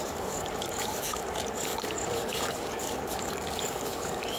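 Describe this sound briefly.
Steady outdoor background hiss with light scattered clicks and a faint high, rapidly pulsing whine.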